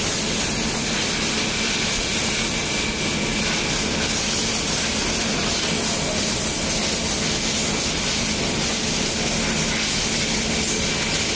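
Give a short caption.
Circular knitting machines running: a steady, dense mechanical clatter and hiss with a constant low hum.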